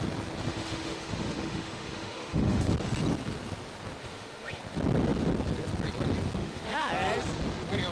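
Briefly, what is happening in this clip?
Wind gusting against an outdoor microphone.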